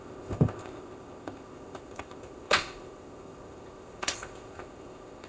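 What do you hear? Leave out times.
Scattered sharp clicks and taps of DDR3 laptop memory modules being handled and pressed into the memory slots of a 2009 13-inch MacBook Pro.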